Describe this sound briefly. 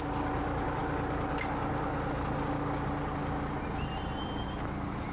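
A vehicle engine running steadily.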